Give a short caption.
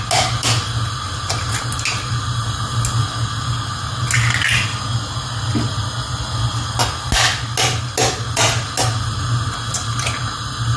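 Eggshells tapped against a nonstick frying pan to crack them.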